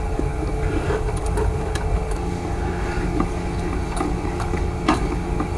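Small metal clicks and ticks of a screwdriver and motor-lead wire terminals on the drive's power terminal screws, with one sharp click about five seconds in, over a steady low hum.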